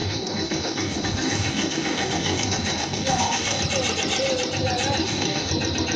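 Pasta and fried-snack production machinery running, its electric motors and gear drives giving a steady drone with a fast, even ticking and a steady high whine.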